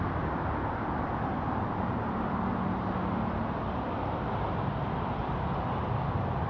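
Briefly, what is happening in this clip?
Steady rumble of distant road traffic.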